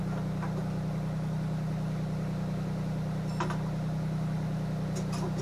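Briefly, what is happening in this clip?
Steady low hum of a switched-on Hobart MIG welder, with a few light metallic clinks scattered through it.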